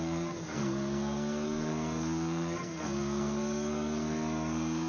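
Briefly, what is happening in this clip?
1986 Pulse Litestar's engine pulling hard under full acceleration.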